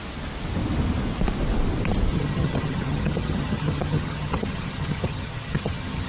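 Rain ambience of a thunderstorm: a low thunder rumble swells about half a second in and slowly fades, under steady rain hiss with scattered drops ticking.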